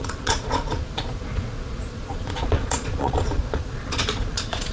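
Irregular clicks and taps of 3D-printed plastic clock parts being handled and fitted together. There are small clusters of clicks about half a second in, around three seconds in, and just after four seconds.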